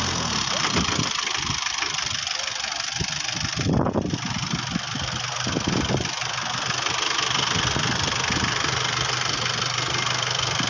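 Engine of a homemade farm truck running: its steady idle gives way about a second in to a rougher, noisier sound with a few surges, then settles back toward a steady hum near the end.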